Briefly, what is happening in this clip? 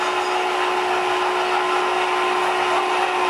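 Steady whirring hum from O gauge model steam locomotives on a layout, their smoke units running, with a steady held tone under the noise.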